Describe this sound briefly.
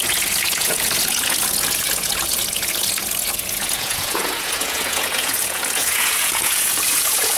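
Water from a garden-hose spray gun jetting through a car heater core and splashing into a plastic basin of water, a steady rushing splash: the core being rinsed out.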